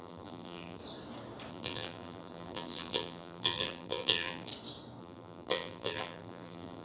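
A metal spoon clinking against a patterned bowl while someone eats: a series of irregular clinks. They start about one and a half seconds in and come in small clusters, the last well before the end.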